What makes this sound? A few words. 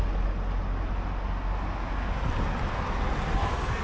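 wind noise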